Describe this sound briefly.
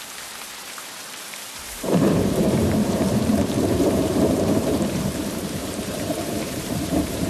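Steady rain hiss.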